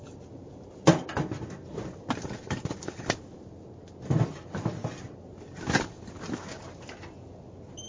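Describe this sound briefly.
Split firewood being loaded into a small metal box stove: irregular knocks and clatters of wood against the firebox.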